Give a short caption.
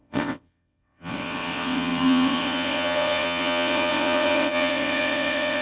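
A few handling clicks and knocks.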